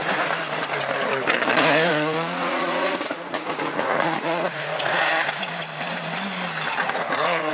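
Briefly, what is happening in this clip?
Rally cars driven hard through a hairpin one after another: a Citroën C4 WRC, a Citroën Xsara WRC and a Peugeot 207 S2000. Their engines rev up and down in quick sweeps through the gear changes, with sudden jumps in the sound where one pass gives way to the next.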